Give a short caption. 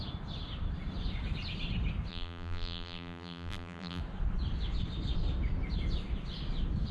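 Small birds chirping steadily, with a few sharp knocks and clicks from hands working spark plug wire boots back onto the tractor engine.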